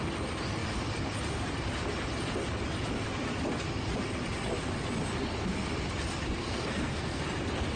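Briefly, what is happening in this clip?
Passenger train carriage running along the track, heard from its open window: a steady, loud noise of the wheels running on the rails.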